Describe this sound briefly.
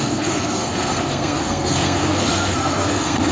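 Tomato and onion masala sizzling and bubbling in a large aluminium pot as it is stirred with a wooden ladle.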